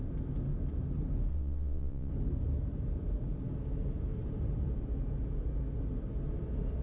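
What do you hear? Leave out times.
Daihatsu Mira Tocot kei car, with its 660 cc three-cylinder engine, driving along at a steady pace: an even low engine and road rumble.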